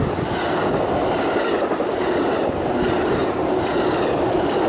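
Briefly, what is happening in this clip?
Amtrak passenger train, led by a GE P42DC diesel locomotive, running through a station at speed: the sound builds as it approaches.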